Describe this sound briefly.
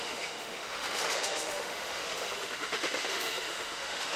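Siemens SC-44 Charger diesel-electric locomotive and its passenger cars passing at speed.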